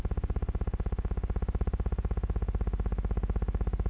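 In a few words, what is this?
hum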